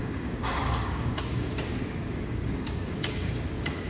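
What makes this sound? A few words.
exercise machine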